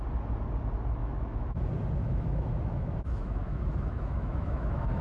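Jeep Wrangler Rubicon JL driving at highway speed: a steady low rumble of engine and tyre road noise, broken by two brief dropouts where the recording cuts between clips.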